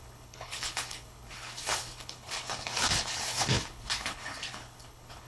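Crinkling and rustling of packaging being handled and pulled off a heated ration pouch, in irregular bursts with a few small clicks and one sharp click a little past the middle.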